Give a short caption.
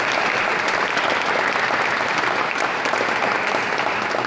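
Audience applauding.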